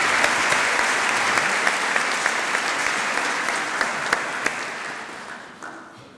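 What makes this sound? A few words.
applause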